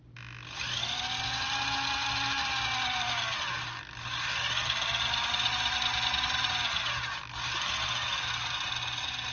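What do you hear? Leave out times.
A pair of small 300 rpm micro gear motors whining as they spin the paddle wheels, the pitch rising and falling as the speed is ramped up and down.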